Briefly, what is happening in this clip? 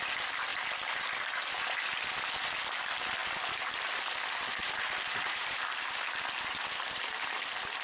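Freshly added pieces of white sweet potato frying in hot oil in a frying pan.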